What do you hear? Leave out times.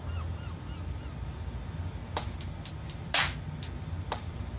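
Several sharp clicks over a low steady hum.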